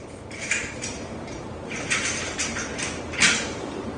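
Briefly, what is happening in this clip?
Clips being snapped and slid onto a vertical blind's head rail: a run of irregular sharp clicks and short scrapes over a steady hiss.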